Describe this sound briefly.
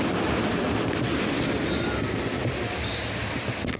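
Steady rush and splash of water in a water-park lazy river, with a water curtain pouring down from a footbridge.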